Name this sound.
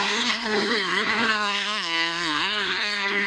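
dirt bike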